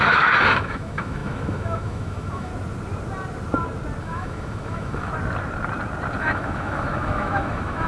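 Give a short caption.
T-34/85 tank's V12 diesel engine revving in four surges as the tank manoeuvres on sandy gravel, with its steel tracks scraping.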